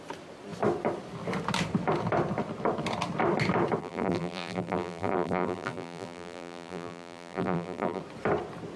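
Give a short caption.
Handling noises: a cotton gauze cloth rustling as it is wrapped over a glass and tied down with a rubber band, with scattered soft clicks and knocks.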